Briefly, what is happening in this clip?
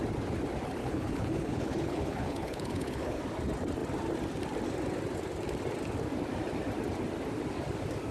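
Steady low rumble and noise of a bicycle being ridden along city paving.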